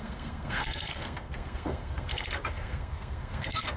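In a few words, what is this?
chain binder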